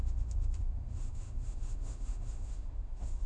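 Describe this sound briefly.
Hand wire brush scrubbing paint off a diecast toy body that has been softened in caustic soda, in runs of quick scratchy strokes.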